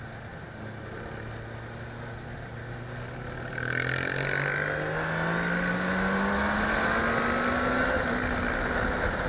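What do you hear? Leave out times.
Suzuki GSX-R 750 inline-four engine heard from the rider's seat with wind noise, revs rising as it accelerates out of bends and falling as it shifts and slows into them.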